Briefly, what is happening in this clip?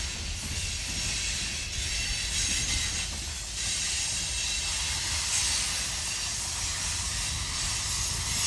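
Freight cars rolling past with a steady rush of steel wheels on rail.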